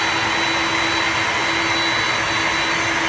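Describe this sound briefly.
Steady jet-turbine whine and rush around a parked Boeing 747-400: a rushing hiss with a thin high whistle and a low hum, unchanging throughout.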